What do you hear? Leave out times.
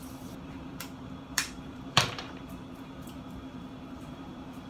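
Bathroom tap running into the sink while water is splashed on the face, with a steady low hum under it. A few sharp clicks and knocks cut in.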